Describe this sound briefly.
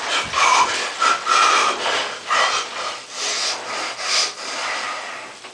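A man breathing hard through his mouth and blowing into cupped hands while sitting in ice water: cold-shock breathing.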